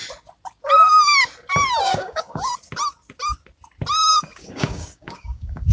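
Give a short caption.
Puppies whining and yelping: a run of about eight short, high, arching whines.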